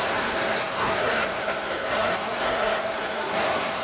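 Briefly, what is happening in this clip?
Onboard electric motor and propeller of a 1.5 m Eagle Wing FPV model aircraft in flight.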